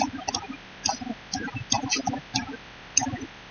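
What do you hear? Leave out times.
Computer mouse clicking.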